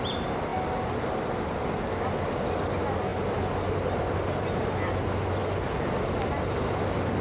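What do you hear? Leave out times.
Crickets chirping steadily at a high pitch.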